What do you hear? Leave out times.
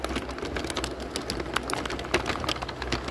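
G-scale model train running along outdoor track, a steady low motor hum with many irregular clicks from the wheels on the rails.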